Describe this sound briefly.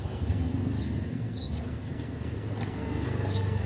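A steady low mechanical rumble.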